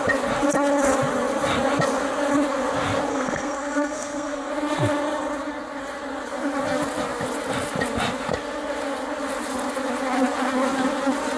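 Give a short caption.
Honeybees buzzing as they mob a death's-head hawkmoth at the hive entrance. A steady hum swells louder several times, with a few short clicks.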